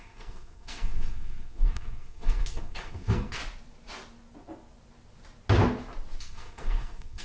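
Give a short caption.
Kitchen cupboard doors and drawers being opened and shut: a string of knocks, clicks and thuds.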